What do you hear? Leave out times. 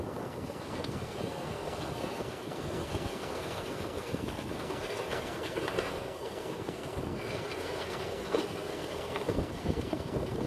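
Volvo L35GT wheel loader's diesel engine running under load while its Tokvam snowblower attachment cuts into a snowbank and throws snow high out of its chute: a steady machine noise with occasional short knocks.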